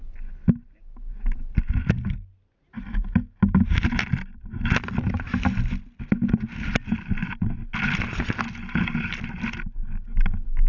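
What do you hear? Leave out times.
Close, irregular rustling and scraping handling noise from an action camera fixed to a stick that a dog carries in its mouth through tall grass.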